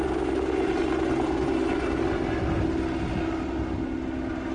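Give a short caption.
Airbus Helicopters AS355N twin-turbine helicopter after takeoff.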